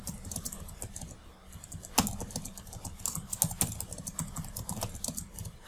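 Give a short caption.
Computer keyboard typing: a faint, irregular run of quick key clicks over a low steady hum.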